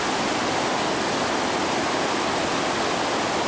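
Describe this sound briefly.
Loud, steady rush of whitewater rapids, with no distinct strokes or splashes standing out.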